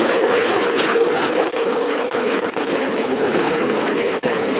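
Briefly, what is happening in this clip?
A pack of 410 winged sprint cars racing on a dirt oval, their V8 engines running hard in a steady, dense drone with a held pitch.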